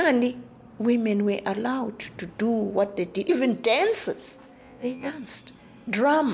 Library of National Gallery, Harare, Zimbabwe - Virginia Phiri talks women’s struggle and creativity…
We are with the writer Virgina Phiri in the open meeting room adjacent to the library of the National Gallery. It’s a bit “echo-y” in here; but the amplified park preachers from Harare Gardens drove as inside. What you are listening to are the final 10 minutes of a long conversation around Virginia’s life as a woman writer in Zimbabwe. Virginia talks about the struggles that women have to go through and encourages her sistaz in the arts to stand strong in their creative production; “We have always done that!.... traditionally women were allowed to do it…!”.
Find the complete interview with Virginia Phiri here: